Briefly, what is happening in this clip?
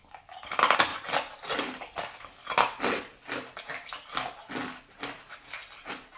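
Close-up biting and crunching of coloured ice in the mouth.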